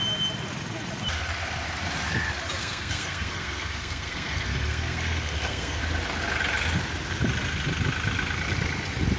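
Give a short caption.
Street traffic: engines of stopped and passing motorbikes, scooters and cars running, with people talking over them.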